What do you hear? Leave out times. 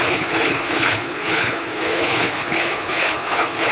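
Ford Falcon XY GT's V8 held at high revs through a burnout, tyres spinning and squealing, the engine note wavering up and down.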